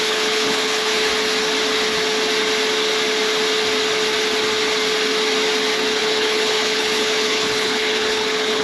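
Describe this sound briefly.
Electric paint sprayer running steadily: the hose-fed air unit drones with a constant hum, and air and paint hiss from the gun as the tractor is sprayed.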